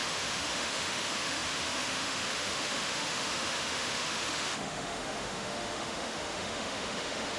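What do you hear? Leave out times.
Waterfalls rushing: a steady wash of falling water, beginning with Ninai Falls' twin cascades plunging into a pool.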